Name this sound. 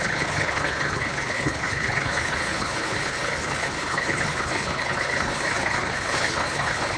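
tractor engine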